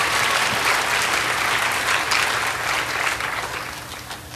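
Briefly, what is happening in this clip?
Audience applauding.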